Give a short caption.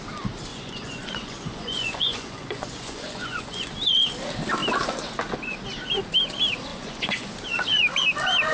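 Chickens calling faintly: a steady run of short, high peeping calls.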